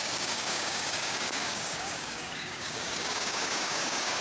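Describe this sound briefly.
Small sea waves washing onto a sandy beach.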